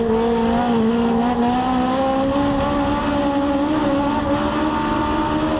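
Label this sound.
race car engine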